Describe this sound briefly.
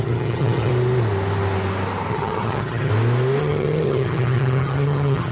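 Camouflaged mid-engine Chevrolet Corvette prototype's engine accelerating hard, its pitch climbing and dropping back again and again as it shifts up through the gears. The sound is several drive-bys joined with sudden cuts.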